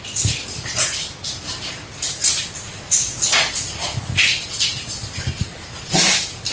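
A dog searching by scent, sniffing in short, faint bursts, with one louder sniff about a second before the end.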